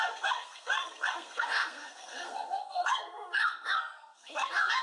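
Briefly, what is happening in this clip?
Yorkshire terrier puppies yapping in play at a mechanical toy mouse.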